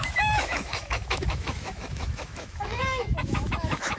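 Chickens clucking: a couple of short rising calls near the start and one arched call about three seconds in. Light crunching steps on dry gravelly ground run underneath.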